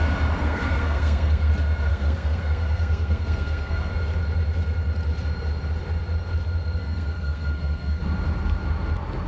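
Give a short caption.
Diesel locomotive running with a steady low engine rumble.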